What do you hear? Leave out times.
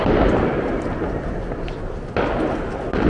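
Aerial fireworks bursting overhead.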